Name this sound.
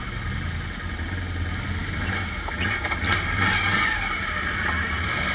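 ATV engine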